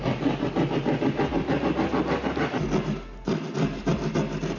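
Hand drywall jab saw sawing through gypsum board in quick rasping back-and-forth strokes, with a brief break about three seconds in.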